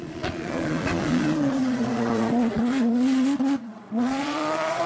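Rally car engine at high revs, its pitch falling and then wavering as the driver works the throttle through the corner, with a few sharp pops early on. Near four seconds it drops away briefly, then the engine note climbs again under hard acceleration.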